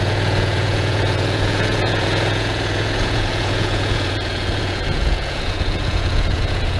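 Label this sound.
motorcycle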